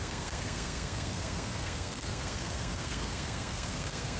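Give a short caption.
Steady rain falling on wet stone paving, puddles and leaves, with many small drop ticks.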